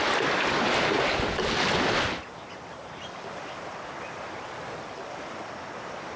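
Incoming tidal water rushing through a creek mouth: a steady hiss of moving water with a sharp click about one and a half seconds in. About two and a half seconds in it drops to a much fainter steady hiss.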